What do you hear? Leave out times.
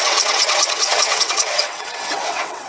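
Deutz-Allis 613 Hydro garden tractor's engine being cranked by its electric starter in two tries.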